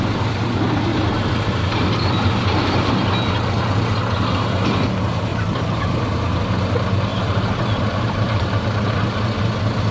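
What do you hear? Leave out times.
Heavy diesel engine of earthmoving machinery running steadily at an even speed, a continuous low hum with no revving or impacts.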